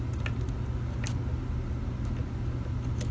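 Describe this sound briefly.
Steel lock picks working the pin stack of an American Lock 5200 pin-tumbler padlock: irregular small metallic clicks and ticks as a hook pick lifts pins against a pry-bar tensioner, roughly a dozen spread through, over a low steady hum.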